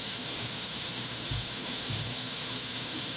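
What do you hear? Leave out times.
Steady rushing noise over a low steady hum.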